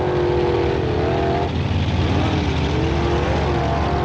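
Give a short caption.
Formula offroad buggy's engine revving hard on a steep dirt climb.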